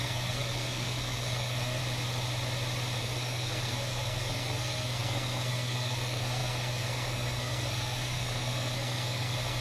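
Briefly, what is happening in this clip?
Beriev Be-103's twin piston engines and propellers running steadily in flight: a constant low hum under an even rush of wind.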